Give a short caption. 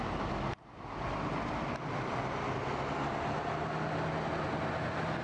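Diesel bus engine running as a coach moves off through the terminal, over a dense din of traffic.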